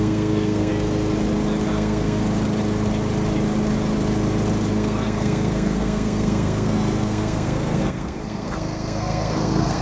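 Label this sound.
lawn mower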